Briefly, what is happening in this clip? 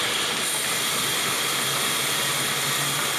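Large vertical band saw running and sawing a log lengthwise: a loud, steady hiss from the blade with a high-pitched whine, and the belt drive and pulley turning underneath.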